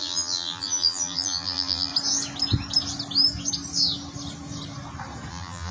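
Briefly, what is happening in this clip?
European goldfinch singing.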